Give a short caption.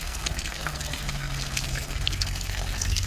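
Stream flowing steadily, a continuous murmur full of small trickles and splashes.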